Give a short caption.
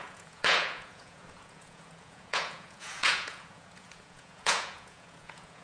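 Wood fire burning in a fireplace, crackling with sharp, irregular pops over a faint steady hiss. The pops come in uneven clusters, a few of them loud.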